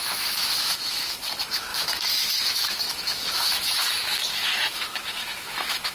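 Light rustling and scattered small clicks of someone handling things at a desk, with a couple of sharper clicks about three and a half seconds in.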